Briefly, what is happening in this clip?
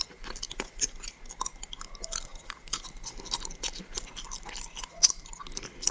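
Close-miked chewing of a soft gummy bottle candy: a dense, continuous run of small mouth clicks and squishes.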